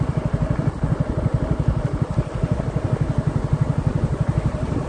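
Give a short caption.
An engine running steadily.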